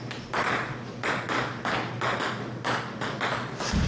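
Ping pong balls bouncing on a hardwood floor: a quick, uneven run of sharp clicks, a few a second. A low thump comes near the end.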